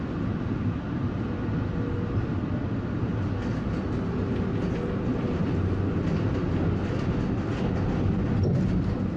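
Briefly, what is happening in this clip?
Thyristor-controlled Valmet-Strömberg MLNRV2 articulated tram running, heard from inside the car as a steady rumble of wheels and motors.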